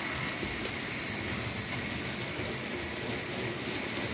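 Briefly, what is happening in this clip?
Märklin H0 model trains running on the layout: small electric motors whirring and wheels rolling along the track in a steady noise.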